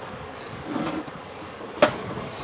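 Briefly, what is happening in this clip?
Honeybees buzzing steadily.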